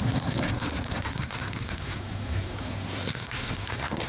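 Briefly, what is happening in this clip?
Crinkling and crackling from something being handled, many small irregular crackles coming thick and fast, over a steady low hum.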